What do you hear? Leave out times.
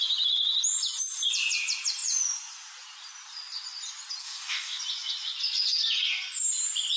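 A songbird singing.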